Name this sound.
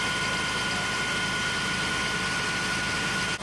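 fire engine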